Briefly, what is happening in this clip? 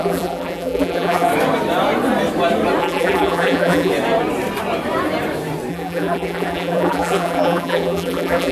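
Many people talking at once around dining tables: a steady babble of overlapping conversations in a large hard-floored hall, with no single voice standing out.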